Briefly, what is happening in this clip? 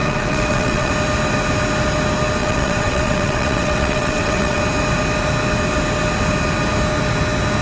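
Helicopter in flight, heard from on board: the steady drone of engine and rotor with a constant high whine over it.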